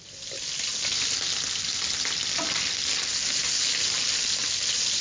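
Diced lean and fat bacon frying in olive oil in a hot pan: a steady sizzle with fine crackles that fades in over the first second.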